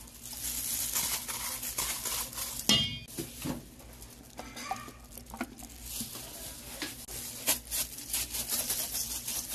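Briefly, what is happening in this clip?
Gloved hands mixing cooked rice with crumbled seaweed and chopped vegetables in a stainless steel bowl: crackly rustling and squishing.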